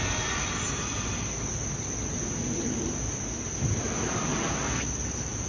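Crickets chirping outdoors in one steady, high-pitched trill.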